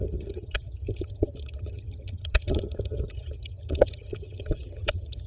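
Underwater water sound: bubbling and scattered clicks and crackles over a steady low rumble.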